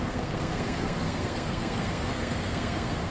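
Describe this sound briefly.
John Deere S780 combine's diesel running steadily, a constant drone with several steady hums and a hiss over it.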